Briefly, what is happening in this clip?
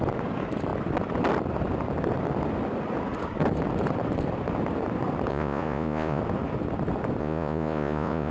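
Strong wind buffeting the microphone: a steady, gusting rush with a few sharp pops scattered through it.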